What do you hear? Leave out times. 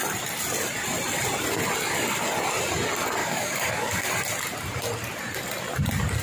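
Typhoon wind and rain: a steady hiss of heavy rain with many small drop impacts and gusts of wind.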